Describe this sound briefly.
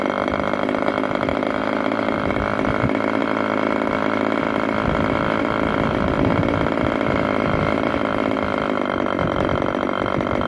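Meteor 60 MkII two-stroke glow engine swinging a propeller: it is throttled back from high speed.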